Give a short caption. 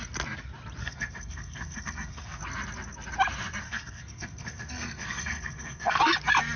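Muscovy duck hen with her newborn ducklings: faint short peeps and calls throughout.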